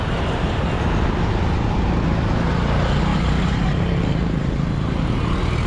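Steady street traffic noise heard from a moving bicycle, with a low rumble underneath. The noise swells a little near the middle, as a vehicle passes.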